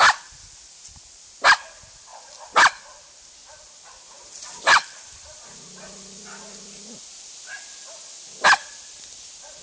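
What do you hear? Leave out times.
Miniature schnauzer barking at cows to scare them off: about a dozen sharp single barks at uneven intervals.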